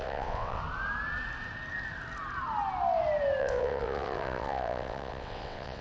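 Emergency vehicle siren wailing: it rises slowly in pitch, then falls away over about three seconds and fades out, over a steady low traffic rumble.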